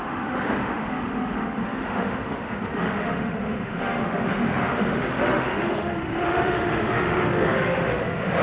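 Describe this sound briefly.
Boeing 787 twin jet engines at takeoff thrust as the airliner climbs out close by.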